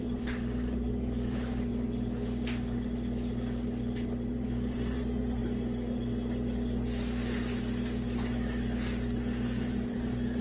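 A steady low hum runs throughout. Over it come a few faint soft clicks and mouth sounds of chewing a bite of Rice Krispie treat.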